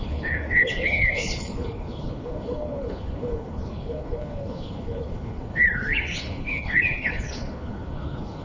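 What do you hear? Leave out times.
Birds singing.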